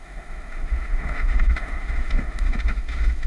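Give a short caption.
Wind buffeting and rumble on a helmet-mounted action camera as a Scott Gambler downhill mountain bike runs at speed over rock and gravel, with tyre noise and several sharp knocks and rattles from the bike over the rough sections.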